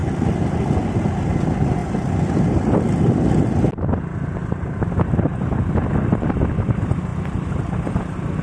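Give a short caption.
Motorcycle engine running on the move, with wind rushing over the microphone.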